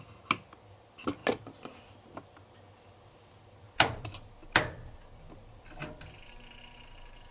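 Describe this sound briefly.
Small plastic clicks and taps from a miniature toy oven as its tray and door are handled.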